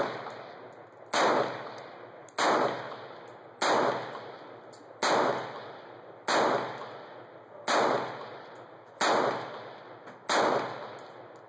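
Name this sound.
rifle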